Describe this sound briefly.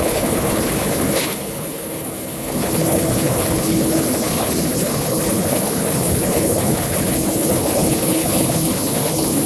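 Johnston mechanical street sweeper running: a loud, steady mechanical din with a constant hum and a high hiss.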